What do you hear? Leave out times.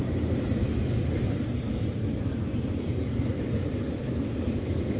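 A long freight train of double-deck car-carrier wagons loaded with new cars rolling past on the rails: a steady, loud rumble of wheels and wagons.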